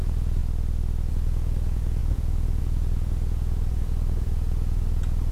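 Steady low hum made of several even low tones, constant throughout, with one faint click about five seconds in.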